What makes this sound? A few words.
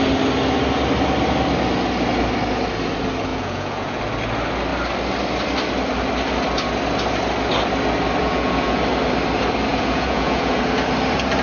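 tractor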